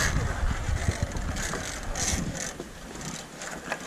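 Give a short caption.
Metallic clicks and clatter of zip-line harness gear, steel carabiners and a trolley pulley knocking against each other and the cable, with several sharp clicks.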